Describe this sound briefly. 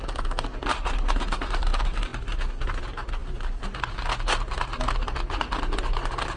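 Supermarket aisle ambience: a continuous rattle of small clicks, like a shopping trolley rolling over a tiled floor, over a steady low hum.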